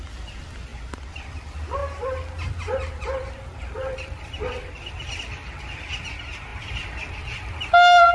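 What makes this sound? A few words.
train horn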